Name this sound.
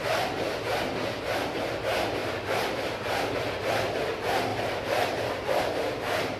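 rug brushing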